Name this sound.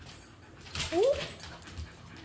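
dog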